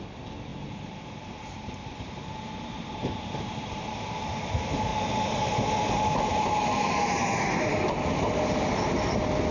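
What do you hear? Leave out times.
Pesa Elf electric multiple unit arriving along the platform.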